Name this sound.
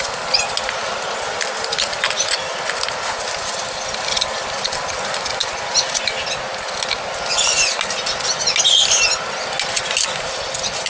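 bamboo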